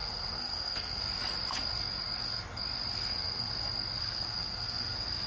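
Crickets trilling steadily as one continuous high tone, over a low hum, with a faint click about one and a half seconds in.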